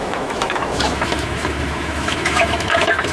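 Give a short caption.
Crinkly rustling of a woven plastic sack being twisted shut and gripped by hand.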